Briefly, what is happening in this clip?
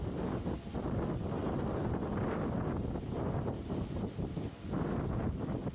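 Wind buffeting the microphone.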